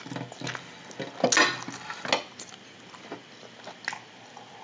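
A person eating close to the microphone: soft chewing and mouth sounds broken by a few sharp clacks, the loudest about one and a half seconds in and another just after two seconds.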